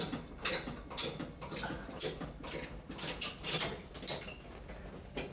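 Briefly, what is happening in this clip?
Manual hospital bed being cranked.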